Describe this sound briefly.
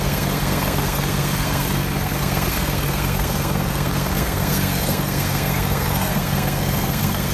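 AH-64 Apache helicopter running on the ground, its twin turboshaft engines and main rotor giving a steady low rotor drone.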